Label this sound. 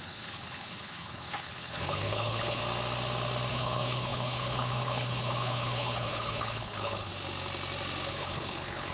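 backhoe loader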